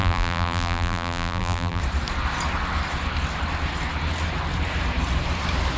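Steady low rumble with an even hiss over it: wind buffeting the camera microphone, growing louder near the end.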